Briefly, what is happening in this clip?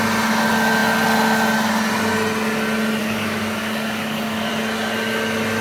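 Hoover Junior U1104 upright vacuum cleaner running steadily with a constant motor hum.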